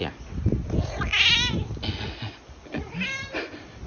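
Tabby cat meowing twice: a louder meow about one and a half seconds in, and a shorter one past the three-second mark.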